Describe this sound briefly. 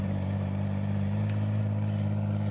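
Tigercat 635D skidder's diesel engine running hard at full throttle while dragging a heavy load of logs uphill.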